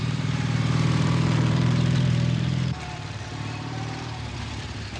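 Motorcycle-and-sidecar engine running steadily and loud. About three seconds in it cuts off abruptly to a quieter, steady engine sound.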